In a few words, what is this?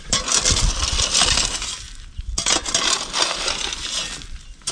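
mattock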